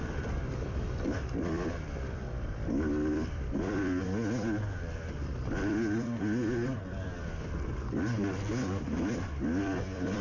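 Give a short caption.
Off-road motorcycle engine being ridden hard, revving up and down over and over.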